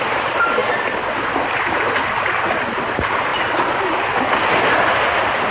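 Steady rain, an even hiss with no break, with a single dull knock about three seconds in.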